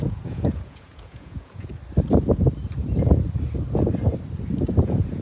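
Footsteps with bumps and rubbing from a hand-held phone as its holder walks, uneven thumps about two a second.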